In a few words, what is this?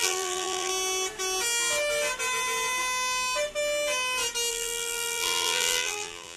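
bus horn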